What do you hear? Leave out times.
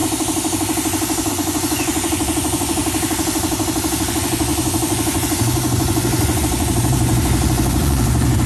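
Air compressor running steadily, feeding a siphon-cup spray gun whose air hiss sits on top of it as a finish coat is sprayed onto wood.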